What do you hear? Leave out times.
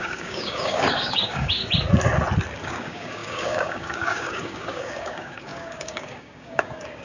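Sour whey trickling in a thin stream from a plastic mug into hot milk in an iron karahi, stirred with a steel ladle as the milk curdles into chhena.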